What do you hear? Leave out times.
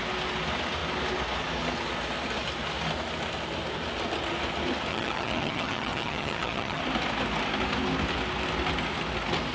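Märklin H0 model trains running on metal M-track: a Märklin 3629 E91 electric locomotive hauling hopper wagons.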